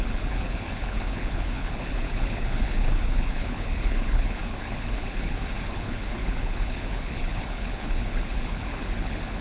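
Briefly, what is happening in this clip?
Steady road and engine noise of a moving car heard from inside the cabin.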